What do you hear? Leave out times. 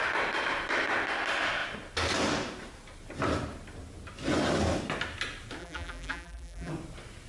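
Irregular metal clunks, knocks and scraping from a ZF 5HP24 automatic transmission being taken apart by hand: the center support, a tight fit on its guides, being wiggled and slid out of the case.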